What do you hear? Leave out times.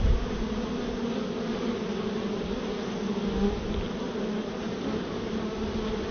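Many honey bees buzzing at a hive entrance: a steady, even drone of wingbeats.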